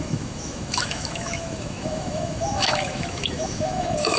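Water poured from a cup into a pan of sugar for syrup: a faint trickle with a few sharp clicks, the loudest about three seconds in, and louder, noisier pouring from about four seconds in.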